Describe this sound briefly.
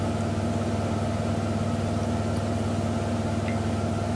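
A steady low mechanical hum with a few held tones, unchanging throughout; the thin stream of milk pouring into the saucepan is not clearly heard over it.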